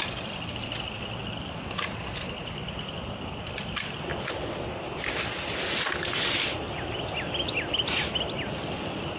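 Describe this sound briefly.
Long-handled bypass loppers cutting through young saplings: a series of sharp snips and snaps at irregular intervals, with woody stems cracking.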